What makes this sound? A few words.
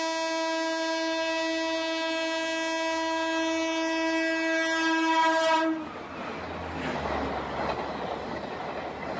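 train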